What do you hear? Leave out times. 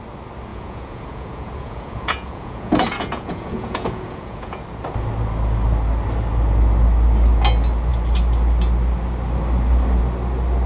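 Scattered metal clicks and clinks of a ratchet wrench working a bolt on a steel sawmill bracket.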